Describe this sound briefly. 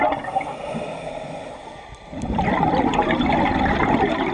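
Scuba regulator breathing underwater.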